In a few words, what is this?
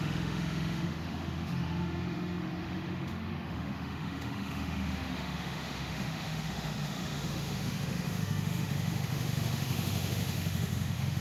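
van engine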